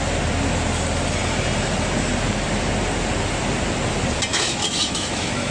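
Steady hum and noise of a large hydraulic forging press's power unit running idle, with a quick run of clicks and knocks about four and a half seconds in as a metal disc blank is handled at the die.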